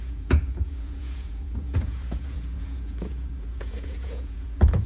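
Condiment bottles and jars being handled and set down on a glass refrigerator shelf: a few short knocks, the loudest about five seconds in, over a steady low hum.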